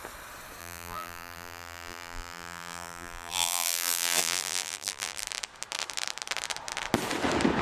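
Funke bomb rocket with a white strobe effect launching about three seconds in with a loud sudden rush, then a quick run of sharp crackles and a single sharp bang near the end.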